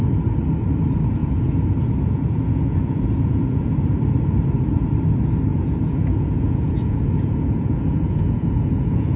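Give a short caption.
Steady low rumble of engine and airflow noise inside a jet airliner's cabin during the descent on approach to landing.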